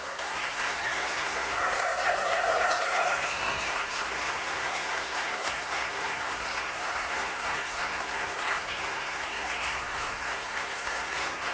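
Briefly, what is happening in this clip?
Audience applauding.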